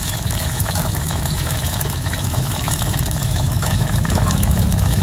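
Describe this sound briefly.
Sliced meatballs sizzling in hot oil in a small aluminium pot.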